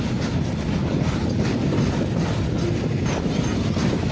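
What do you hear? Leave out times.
A goods train of petroleum tank wagons rolling past at close range: a steady rumble with wheels clacking over the rail joints.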